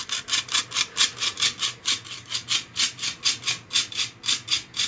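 Handheld metal cup flour sifter being worked by hand, its wire agitator scraping against the mesh as flour falls into the bowl: a steady rhythm of about five scraping strokes a second.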